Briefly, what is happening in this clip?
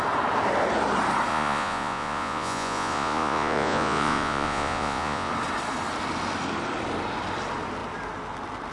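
Road traffic passing.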